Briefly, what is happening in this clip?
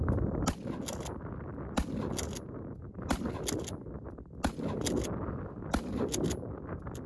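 Gunfire from a semi-automatic carbine.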